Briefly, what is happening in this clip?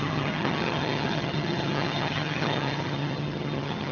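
Busy street traffic of motorbikes and cars: engines running steadily, with short horn beeps several times and people's voices nearby.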